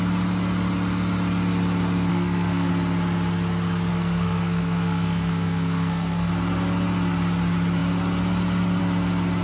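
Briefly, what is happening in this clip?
GMC S-series compact pickup doing a burnout: the engine is held at high, steady revs while the rear tires spin on the pavement and smoke.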